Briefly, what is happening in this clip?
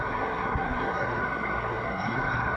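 A garden tractor's engine running steadily.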